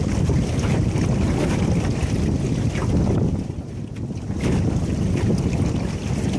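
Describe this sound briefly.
Wind buffeting the microphone as a small aluminum boat moves across a lake, with water washing along the hull.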